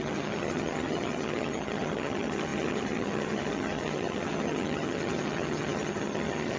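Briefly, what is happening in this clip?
Bus engine running while the bus is driven along a road, heard from inside the cab, with steady engine and road noise. The engine note rises and falls a little as the speed changes.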